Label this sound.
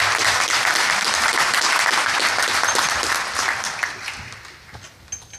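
applause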